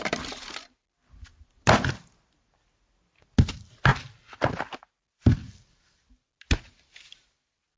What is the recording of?
throwing logs on dirt
Throwing some small logs on dirt, recorded with a Roland R-26.
throw, twigs, dirt, wood, sticks, logs, ground